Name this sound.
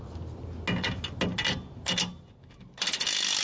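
impact wrench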